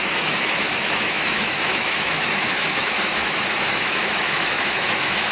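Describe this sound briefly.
Water rushing and splashing over rock ledges of a waterfall: a loud, steady hiss that does not change.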